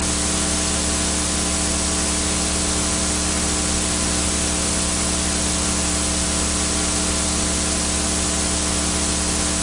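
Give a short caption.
Steady electrical mains hum with a layer of hiss, unchanging throughout, with no other sound standing out above it.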